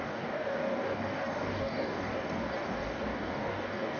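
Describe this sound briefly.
London Underground Jubilee line train (1996 Stock) running through Neasden station, heard from inside the carriage: a steady rumbling running noise with a steady whine.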